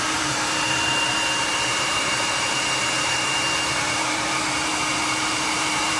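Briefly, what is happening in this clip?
Hand-held blow dryer running steadily: a constant rush of air with a steady low hum under it.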